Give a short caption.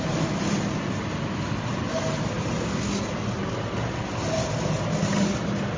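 Steady mechanical noise of a running rotary rice husk carbonization furnace: its electric motor, gear reducer and chain drive turning the drum.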